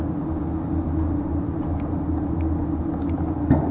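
Low, steady background hum of room tone, with a few faint, soft ticks.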